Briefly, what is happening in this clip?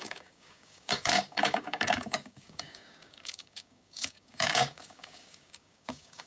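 Hand handling of double-sided tape and paper: the tape roll handled and the tape laid and pressed along a strip of printed paper on a cutting mat, giving several short rustling and clicking bursts with quiet between.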